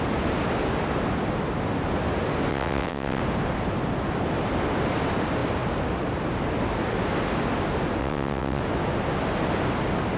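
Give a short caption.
Ocean surf washing in steady waves.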